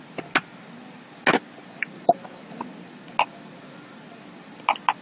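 Scattered sharp clicks of a computer mouse and keyboard, about six in all, with a quick double click about one and a half seconds in and two clicks close together near the end.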